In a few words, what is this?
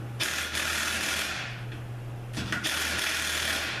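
power tool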